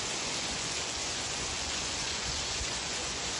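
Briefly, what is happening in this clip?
Steady rain falling, an even hiss with no break.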